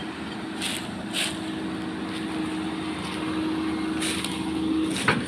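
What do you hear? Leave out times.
Tracked excavator's diesel engine running steadily at work.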